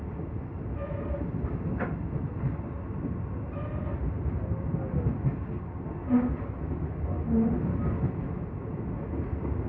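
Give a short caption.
Train rolling along the rails, its wheels clicking irregularly over rail joints under a steady rumble.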